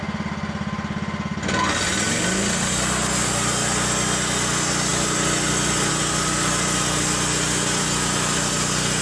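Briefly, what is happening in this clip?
Pascal Métal portable bandsaw sawmill running steadily.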